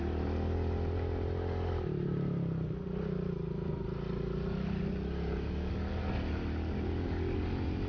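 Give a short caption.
Pit bike engine running under way, its pitch rising and falling as the throttle is opened and backed off again and again.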